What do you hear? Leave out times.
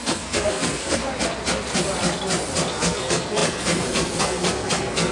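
Steam locomotive A10 No. 6, an 1865 Neilson-built engine, working past under steam.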